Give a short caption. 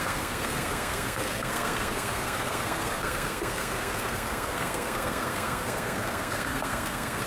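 Steady rain falling, an even hiss with a few sharp ticks scattered through it.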